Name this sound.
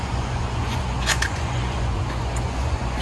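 ambient noise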